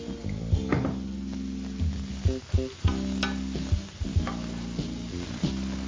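Chopped onion and garlic sizzling in hot olive oil in a frying pan, with a wooden spoon stirring and scraping the onion around the pan in irregular strokes.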